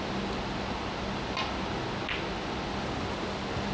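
Snooker cue tip striking the cue ball, then about three-quarters of a second later the cue ball clicking softly against a red: two short sharp clicks over a faint steady hum.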